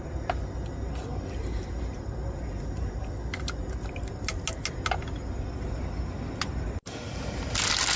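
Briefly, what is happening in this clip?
A chef's knife chopping green onions and cilantro on a plastic cutting board.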